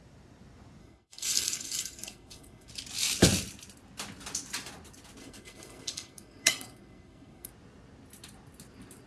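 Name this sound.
sprinkle shaker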